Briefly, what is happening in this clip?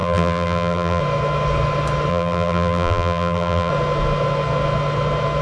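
Steady mechanical hum with a constant high whine held on one pitch.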